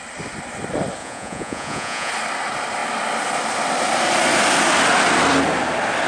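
A bus drives past close by, followed by a car. The engine and tyre noise grows steadily louder, loudest in the second half.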